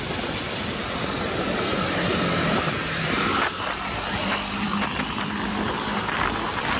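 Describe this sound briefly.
Wind buffeting the microphone of a camera on a moving road bicycle, over the engines of motorcycles and minibuses in city traffic.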